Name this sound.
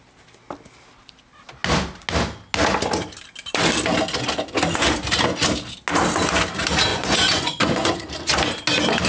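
reciprocating saw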